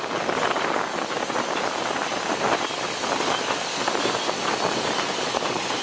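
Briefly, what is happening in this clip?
Everett Railroad 2-6-0 steam locomotive #11 running, heard from its cab: a steady hiss of steam with the clatter of wheels over the rails.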